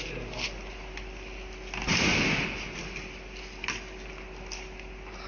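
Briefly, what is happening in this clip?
Leather sheet and plastic sewing template being handled and set in place.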